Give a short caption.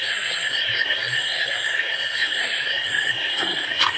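Steady chorus of insects.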